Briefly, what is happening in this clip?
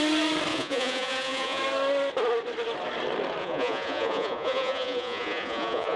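Maserati MC12 race car's V12 engine at full throttle, its note climbing through sharp upshifts as it pulls away.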